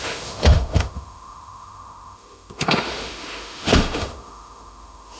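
Rear seat backrest released by its trunk-side button and folding forward, landing with a heavy thud about half a second in; a click and a second, lighter thud follow around two and a half and three and a half seconds in.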